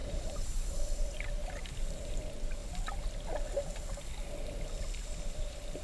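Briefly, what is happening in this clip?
Underwater sound picked up by a submerged camera in shallow sea water: a constant low rumble with a steady, pulsing hum and scattered faint clicks and crackles.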